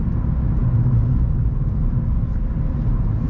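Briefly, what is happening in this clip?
Car driving, with a steady low engine and road rumble.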